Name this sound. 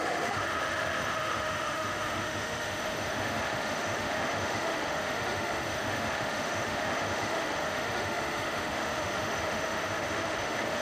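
diesel engine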